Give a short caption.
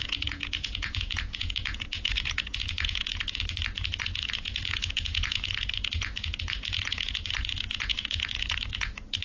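Continuous typing on a Mekanisk Klippe T mechanical keyboard with lubed NK Launch Cream linear switches, gummy o-ring mounted on a full aluminium plate, with GMK keycaps.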